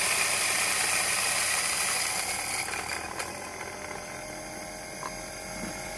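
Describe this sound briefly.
Small electric burr coffee grinder grinding coffee beans. It starts suddenly and runs steadily.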